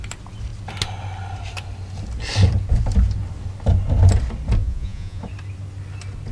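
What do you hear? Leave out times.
Scattered clicks, knocks and clinks of a spark plug socket on an extension being worked by hand down in the engine bay as a spark plug is threaded in, over a steady low hum.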